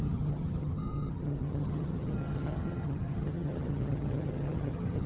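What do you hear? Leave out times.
Steady wind rushing over the microphone of a paraglider in flight.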